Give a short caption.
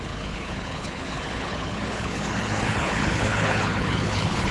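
Road traffic.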